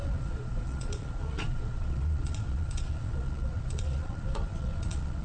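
Scattered light clicks, about eight at irregular intervals, over a steady low hum.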